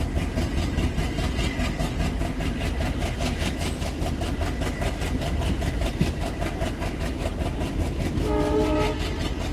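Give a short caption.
Running noise of ICF passenger coaches on the rails: a steady rumble with rhythmic wheel clatter.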